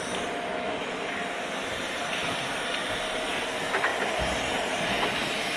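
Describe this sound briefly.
Five-colour pad printing machine with extractor running: a steady hiss of compressed air and machinery, with a faint steady hum and irregular pneumatic clicks and clacks.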